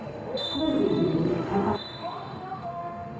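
Volleyball rally in a gymnasium with an echoing hall sound: the ball is struck sharply about one and a half seconds in, amid loud shouting from players and spectators.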